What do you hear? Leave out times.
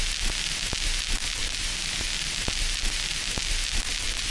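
Vinyl record surface noise: faint hiss and crackle with irregular sharp pops, over a steady low hum.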